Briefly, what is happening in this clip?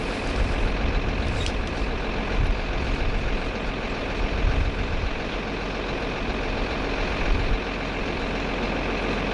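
A pump motor running steadily while liquid nitrogen fertilizer is transferred by hose into the side-dress applicator's tank.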